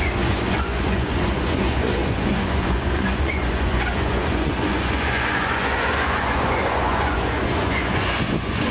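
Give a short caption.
Freight train of open-top hopper cars rolling past close by: a steady rumble and rattle of steel wheels on the rails with a rhythmic clickety-clack.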